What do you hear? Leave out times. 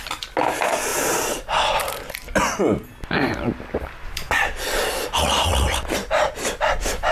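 A man panting and gasping hard, his mouth burning from extremely spicy instant noodles.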